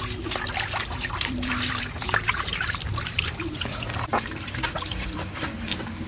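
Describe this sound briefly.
Tap water trickling from a pipe into a metal basin as tomatoes are washed by hand, with small splashes and knocks from the handling.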